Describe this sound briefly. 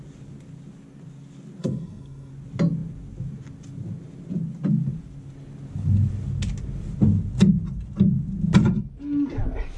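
Irregular metal clicks and knocks of locking pliers (vice grips) worked against small screws.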